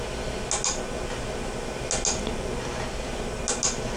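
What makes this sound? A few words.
computer mouse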